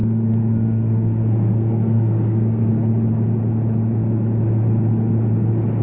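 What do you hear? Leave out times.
Cabin noise of a Pilatus PC-12 climbing after takeoff: its single Pratt & Whitney PT6A turboprop and propeller make a loud, steady drone with a low propeller hum and its overtones over a rushing rumble.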